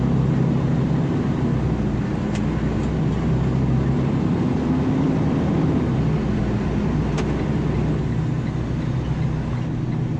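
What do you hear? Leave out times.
Vehicle engine and road noise heard from inside the cab while driving in traffic.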